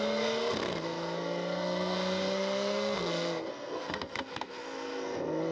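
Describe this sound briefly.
BMW X3 M40i's turbocharged straight-six, breathing through a valved sport exhaust and free-flow downpipes, accelerating hard through the gears: the engine note climbs, drops at each upshift and climbs again, in two long pulls. Bursts of crackling follow each pull as the revs fall.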